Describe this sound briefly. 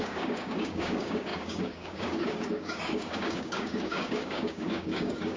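Vehicle running noise: a steady rumble with dense clatter and a low hum.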